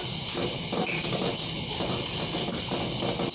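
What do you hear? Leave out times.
Pot of eggs boiling on the stove: water bubbling steadily with many small irregular clicks and ticks.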